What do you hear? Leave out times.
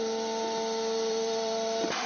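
Volumetric dosing filler running with a steady motor whine over a lower hum.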